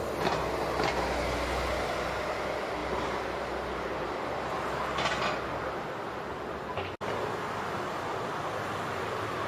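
City street traffic: a steady wash of passing cars and buses, with a low engine rumble that fades out about five and a half seconds in. The sound drops out for a split second about six and a half seconds in, where the recording cuts.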